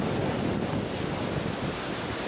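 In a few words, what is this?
noise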